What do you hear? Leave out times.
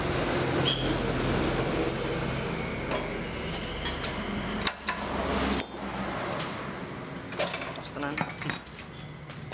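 Metal wrench and bolts clinking and clicking against a Honda GX160 engine as it is taken apart.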